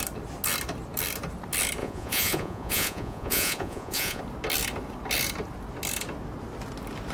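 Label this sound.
ratchet spanner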